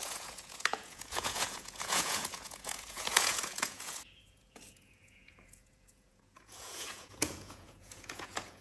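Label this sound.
packaging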